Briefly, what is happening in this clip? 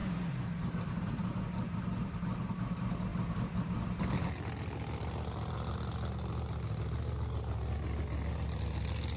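Turbocharged drag race car engine running and revving through a burnout and staging: a steady engine drone.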